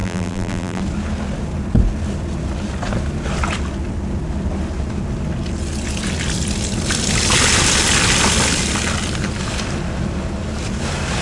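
Wet foam sponges soaked in soapy Pinalen cleaner solution being pressed and squeezed by hand, liquid squelching and dribbling out of them. A single sharp knock comes about one and a half seconds in, and midway through the squeezing swells into a louder fizzing hiss of suds and liquid pressed out.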